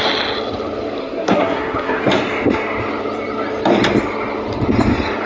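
Building-site clatter on a rooftop concrete pour: about five sharp knocks and clunks, like wooden planks and a steel wheelbarrow being handled, the loudest near the middle, over a steady hum of machinery and a short rush of hiss at the start.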